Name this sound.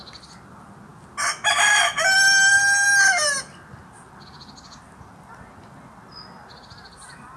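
rooster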